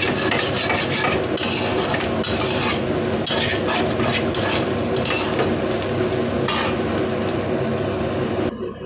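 Steel spatula scraping and stirring ground coconut roasting in ghee in a stainless steel kadhai, pressed along the pan's bottom so it doesn't stick. A quick run of scrapes slows after about three seconds to a few single scrapes.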